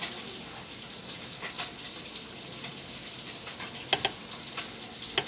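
Steady background hiss with a few sharp clicks: two close together about three and a half seconds in, and one more near the end.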